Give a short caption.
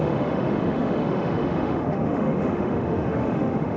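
CTA 7000 Series 'L' train running along the track, a steady rumbling rush of wheels and motors.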